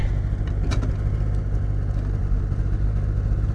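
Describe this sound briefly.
An engine idling steadily underneath, with a few sharp metallic clicks as a large Bridger Brawn #5 trap is handled, its pan and trigger being worked to set it.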